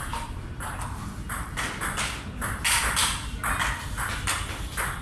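Table tennis rally: the celluloid ball clicking back and forth off the bats and the table in an uneven run of quick knocks, with a harder hit about two and a half seconds in and another near the end.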